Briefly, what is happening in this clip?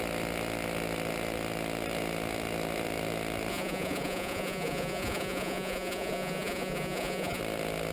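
Winged champ kart's small racing engine running hard at high, nearly steady revs, heard from the camera mounted on the kart itself.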